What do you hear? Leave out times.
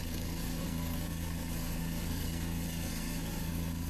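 Light turbine helicopter running on the ground ahead of lift-off, its engine and main rotor turning at a steady idle.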